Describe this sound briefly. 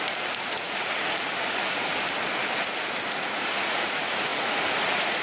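River rapids rushing with a steady, dense whitewater noise.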